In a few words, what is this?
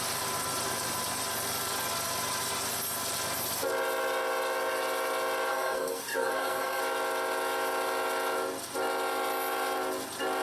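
train horn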